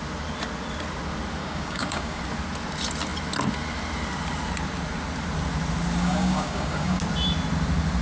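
A few sharp clicks and taps of small tools and parts being handled during a phone teardown, over a steady low rumble. The loudest click comes just under halfway through, and the rumble grows louder in the last few seconds.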